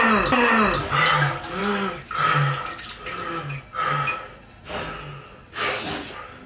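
A man's voiced gasping cries: a few short cries falling in pitch, then a run of sobbing breaths with a voice to them, two or three a second at first, slowing and growing fainter.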